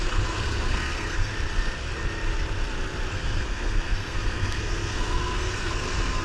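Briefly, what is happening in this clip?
Go-kart engine running at speed, its pitch rising and falling with the throttle through the corners, with heavy wind buffeting on the kart-mounted microphone.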